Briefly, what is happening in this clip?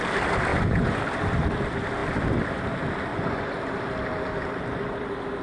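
Small motorboat under way on a canal: water rushing and splashing along the hull.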